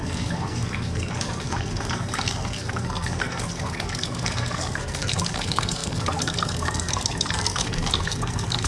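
Small stone courtyard fountain, two thin streams of water trickling and splashing steadily into its basin.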